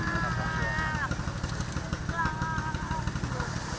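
A low, steady engine-like rumble, with a voice heard faintly above it twice.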